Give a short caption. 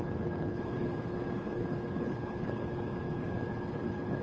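Motor and propeller of a small radio-controlled 3D aerobatic airplane running steadily with an even, high whine, heard from a camera on board with wind rushing over the microphone. The pitch holds nearly steady and shifts slightly a few times.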